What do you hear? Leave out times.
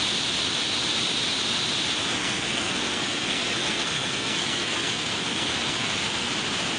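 Floodwater rushing through a dam's open spillway gates, a steady rush of falling water.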